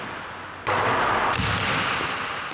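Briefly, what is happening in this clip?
Basketball striking the rim and backboard and bouncing on a hardwood gym floor.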